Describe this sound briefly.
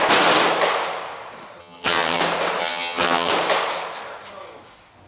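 Irregular gunshots from neighbouring lanes of an indoor shooting range, about seven loud cracks each ringing out in a long echoing tail, with fainter shots and clicks between.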